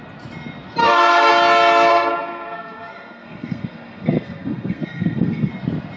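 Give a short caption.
Freight locomotive air horn sounding three blasts.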